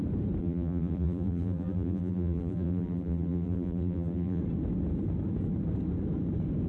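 Steady low roar of a Ryanair Boeing 737 in flight, heard inside the cabin: jet engine noise and rushing air, even and unbroken.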